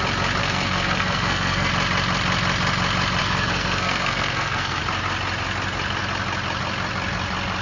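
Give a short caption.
2006 Ford F-350 Super Duty's 6.0L Power Stroke turbo diesel V8 idling steadily.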